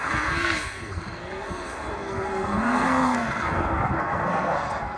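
A vehicle running with a hiss of motor and tyre noise, its pitch rising and falling in slow sweeps, over wind rumble on the microphone.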